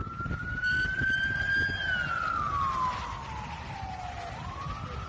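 Emergency vehicle siren wailing: a slow rise, a long fall, then rising again near the end, over the low rumble of road traffic.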